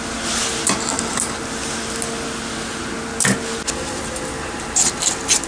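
Light taps and paper crinkles as muffins in paper baking cups are set down on a wire cooling rack: a few scattered clicks, one firmer knock about midway, and a quick cluster near the end, over a faint steady hum.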